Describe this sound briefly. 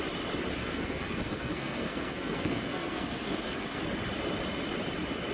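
GMC C5500's 6.6L Duramax diesel running steadily while the Altec bucket-truck boom is worked, with a steady whine over the engine.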